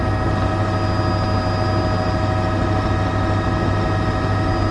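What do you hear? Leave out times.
Steady helicopter cabin noise: a constant low drone with several steady whining tones above it and a hiss, unchanging throughout.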